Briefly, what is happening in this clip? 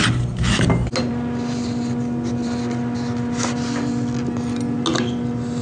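Scattered light clicks and taps from a metal combination square and pencil handled on a pine board while marking a line. A faint steady hum runs underneath.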